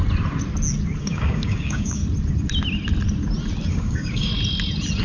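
Several birds chirping and calling, with a rapid trill about four and a half seconds in, over a low background rumble.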